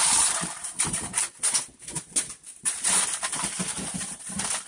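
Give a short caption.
Handheld garment steamer hissing as it pushes steam into a fabric curtain.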